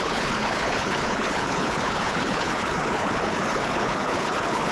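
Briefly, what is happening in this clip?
Shallow mountain stream rushing and splashing over rocks in small riffles and cascades, a steady rush of water.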